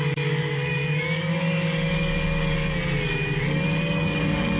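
FPV racing quadcopter's brushless motors whining, the pitch dipping and rising as the throttle changes, heard through the onboard camera. A low rumble joins about two seconds in.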